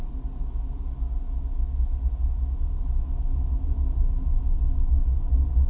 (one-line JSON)
{"title": "Alytus, Lithuania, White Rose Bridge", "date": "2020-10-22 15:30:00", "description": "Geophone on the rails of the bridge.\nThe highest Lithuania’s pedestrian and bicycle bridge (project by V. Karieta) was built in Alytus in 2015, on the remains of former railway bridge piers. It has been registered in the Book of Lithuanian Records. It is 38.1 m in height and 240,52 m in length. It was officially opened on 4 June 2016. The bridge connects two bicycle paths running on the both banks of the Nemunas River that divides the town.\nIn the second half of the 19th century, a military railway to Alytus classified as a fortress of the 3rd class, was built to reinforce the western borders of the Russian empire (Lithuania then was a part of it). A 33 m high and 240.5 m long bridge of an innovative cantilever design was built in this place in 1897 to 1899 (project by N. Beleliubskis). The carriageway was designed for rail traffic and horse-driven carriages.\nDuring World War I, in 1915, the retreating tsarist army blew up the bridge.", "latitude": "54.39", "longitude": "24.08", "altitude": "59", "timezone": "Europe/Vilnius"}